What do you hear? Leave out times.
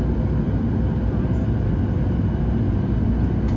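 Steady engine and airflow noise of a Boeing 737-800 with CFM56-7B engines, heard from inside the passenger cabin: an even, deep rush with a faint steady hum and no change in level.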